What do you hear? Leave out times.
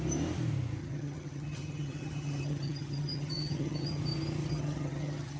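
A motorcycle engine running at low speed close by, a steady low hum with a fast even pulse.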